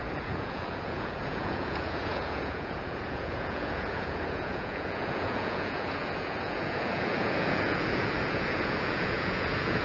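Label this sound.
ocean waves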